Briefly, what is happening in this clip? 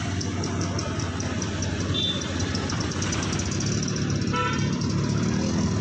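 Traffic and riding noise from a moving motorbike or scooter: its engine running steadily under a rush of wind and passing vehicles.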